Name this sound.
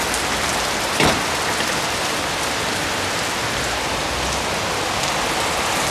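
rain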